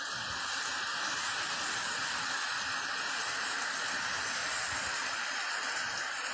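Heavy rain pouring down onto pavement and a flooded street, a steady loud hiss.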